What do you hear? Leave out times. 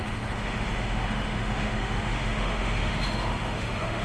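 Steady outdoor background noise with a continuous low hum like an engine running, and faint voices mixed in.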